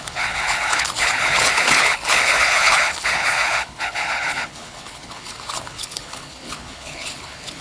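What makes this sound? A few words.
bird chick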